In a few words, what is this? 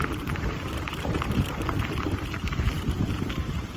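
footsteps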